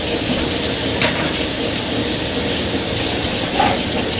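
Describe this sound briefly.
Water running steadily from a kitchen tap into the sink, with a few brief clinks and clatters of dishes being handled.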